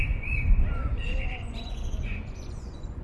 Gradnikova, Nova Gorica, Slovenia - Birds and ball
The suund was recorded in an afternoon in the city, birds are mixed with a bouncing ball and some chatting.